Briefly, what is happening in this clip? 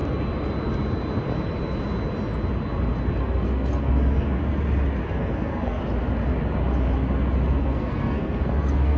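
Distant, steady rumble of rail traffic and city noise around a large railway station, with a deeper low rumble that swells and fades a few times.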